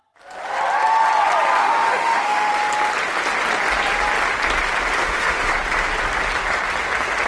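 Theatre audience applauding, starting about half a second in after a brief silence, with a few cheers and whoops in the first couple of seconds.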